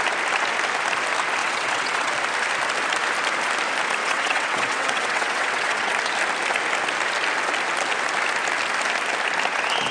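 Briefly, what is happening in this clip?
Large audience applauding steadily in a big auditorium.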